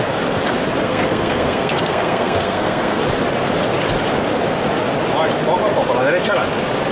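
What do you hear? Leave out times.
Steady hubbub of a large crowd's indistinct voices, with a few sharp clicks here and there.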